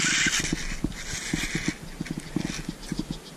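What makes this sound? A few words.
water splashing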